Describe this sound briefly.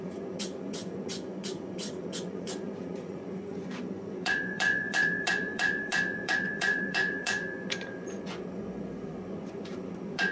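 A hand hammer forging a red-hot steel ball peen hammer head on an anvil.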